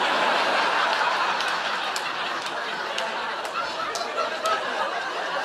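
Comedy club audience laughing, breaking out all at once and slowly dying down.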